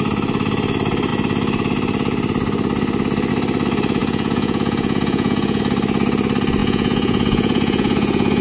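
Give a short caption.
Turtle tiller (pagong hand tractor) engine running steadily with a fast, even putter while the machine works through a flooded, muddy rice paddy.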